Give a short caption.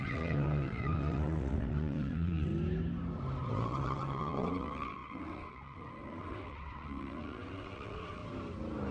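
Pickup trucks doing burnouts and donuts: tyres screeching as they spin on the pavement, with the engines revving up and down.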